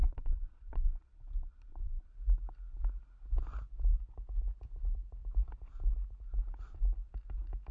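Footsteps crunching on a gravel dirt road, with many sharp crackling ticks over an uneven low rumble on the microphone.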